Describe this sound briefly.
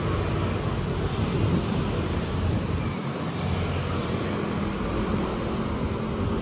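Road traffic: motor scooters and small trucks passing close by, their engines rising and falling in pitch over a steady roadway rumble.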